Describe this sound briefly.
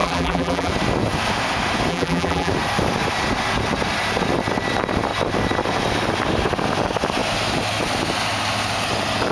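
Combine harvesters running as they cut wheat.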